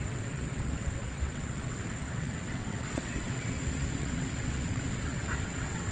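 Outdoor evening ambience: a steady low rumble with a few faint, scattered bird calls and a thin, steady high tone over it.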